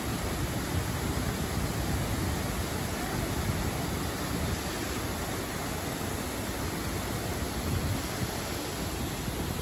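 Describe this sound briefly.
Steady rushing and splashing of water pouring down a man-made waterfall into a shallow urban stream, an even hiss without breaks.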